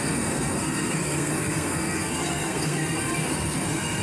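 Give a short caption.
Steady, unbroken running of a crawler crane's diesel engine, a constant low hum under a broad machine noise.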